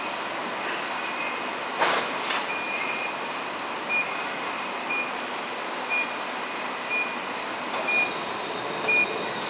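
Pallet-handling machinery on a glass-bottle packaging line running with a steady hum, with two clanks about two seconds in. From about four seconds in, a warning beeper gives short beeps about once a second.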